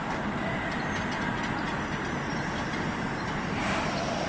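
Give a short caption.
Steady, even mechanical noise with no clear rhythm.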